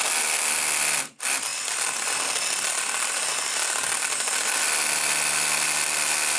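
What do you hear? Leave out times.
Bosch SDS rotary hammer drilling a 12 mm bolt hole into a concrete wall.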